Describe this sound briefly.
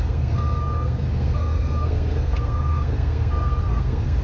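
Cat 304E2 mini excavator's diesel engine and hydraulics running steadily under load while digging, heard from inside the cab.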